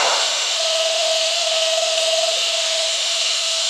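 Steady high-pitched drone of insects in summer woodland, with a fainter steady lower hum that fades out and back in.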